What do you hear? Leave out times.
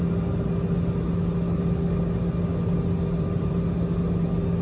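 Jet airliner cabin noise heard from a seat over the wing during the landing approach: a steady rush of air and engine noise with a constant low hum.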